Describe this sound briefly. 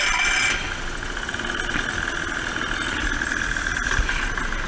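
A 30 hp two-stroke Tohatsu outboard motor starting.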